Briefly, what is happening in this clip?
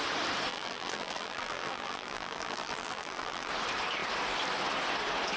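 Steady outdoor hiss with scattered faint ticks and a few short bird chirps.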